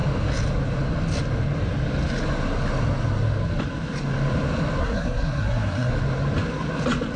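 Boat engine running with a steady low drone, with a few light knocks.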